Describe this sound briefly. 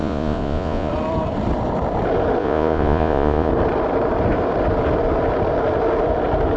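Steady rush of wind and road noise on the microphone of a camera carried along on a moving bicycle.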